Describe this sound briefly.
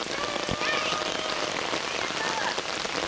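Heavy rain pouring down, a dense, steady hiss of drops pelting the ground, leaves and umbrella.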